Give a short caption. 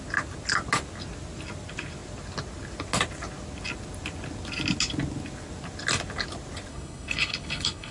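A cat eating from a dish, chewing its food: about a dozen sharp, separate crunches at uneven intervals, with a couple of softer stretches of chewing in between.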